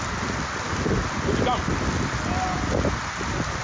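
Steady rain falling, a constant hiss, with a few brief indistinct voices in it.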